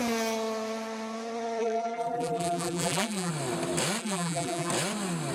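Norton rotary racing motorcycle's Wankel engine: first a pass at speed, a smooth hum that drops in pitch as it goes by and then holds steady. About one and a half seconds in it switches to the bike on a stand being revved in sharp blips about once a second.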